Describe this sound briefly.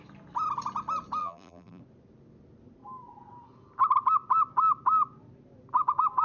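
Zebra dove (perkutut) cooing.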